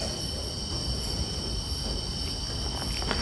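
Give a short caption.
Crickets and other insects trilling steadily at several pitches, one of them in fast pulses. Faint scattered rustles and knocks of handling run underneath.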